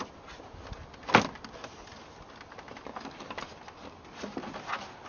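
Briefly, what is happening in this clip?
Scattered plastic clicks and knocks as wiring connectors are unclipped from the back of a 2001 VW Beetle's inner door trim panel.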